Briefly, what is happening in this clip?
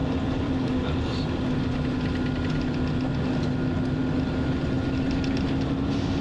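Steady drone and rumble of a moving vehicle heard from inside.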